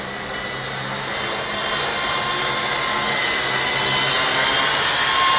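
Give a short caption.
Wltoys V912 fixed-pitch radio-controlled helicopter in flight.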